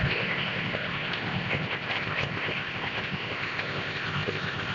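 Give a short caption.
Running water trickling and gurgling steadily, with small scattered clicks over it.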